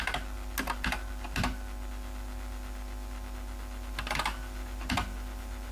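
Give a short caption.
Typing on an Acorn Electron's keyboard: a few scattered keystrokes.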